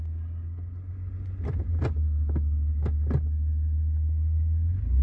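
Jeep Cherokee XJ engine idling with a steady low hum, heard from inside the cab. A handful of sharp clicks and knocks come between about one and a half and three and a half seconds in, as a hand works the controls by the shifter. The engine note changes near the end.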